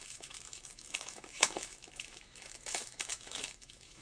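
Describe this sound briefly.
Foil trading-card pack wrappers being crinkled and torn open, a long run of small crackles and snaps.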